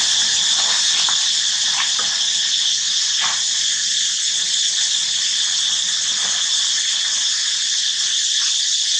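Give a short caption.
Steady, high-pitched insect chorus droning without a break.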